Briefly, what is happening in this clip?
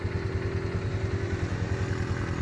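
2018 Polaris Phoenix 200 ATV's single-cylinder four-stroke engine running as it is ridden.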